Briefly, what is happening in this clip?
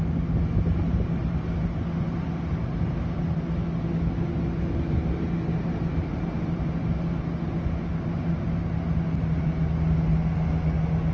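Diesel engine of a Volvo EW145B wheeled excavator running steadily under hydraulic load while it digs in a drain.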